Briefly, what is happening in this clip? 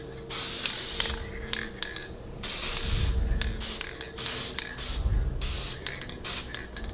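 Aerosol spray-paint can hissing in short repeated bursts, the spray starting and stopping many times as paint is laid through a paper stencil.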